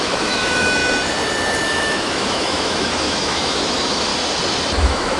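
Shallow stream flowing over rocks, a steady rush with a few short high tones over it, and one brief low thump just before the end.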